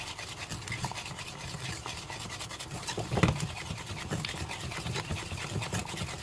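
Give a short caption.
Wire whisk beating thick glutinous rice flour paste in a nonstick frying pan: fast, continuous scraping and slapping strokes.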